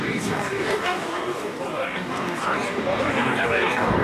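Several indistinct voices talking and calling over one another, chatter that never becomes clear words.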